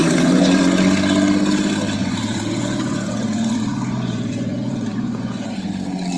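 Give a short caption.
Hetzer (Jagdpanzer 38) tank destroyer's engine running as it drives.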